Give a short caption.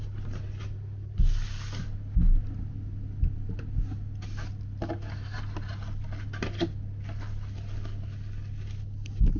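Paper leaflets rustling and crackling in the hand as they are held up and leafed through, in short irregular bursts, with a few light knocks, over a steady low room hum.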